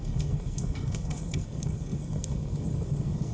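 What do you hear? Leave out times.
Campfire burning: scattered sharp wood crackles and pops at irregular intervals over a steady low rumble.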